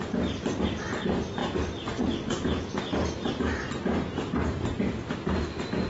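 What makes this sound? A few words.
footsteps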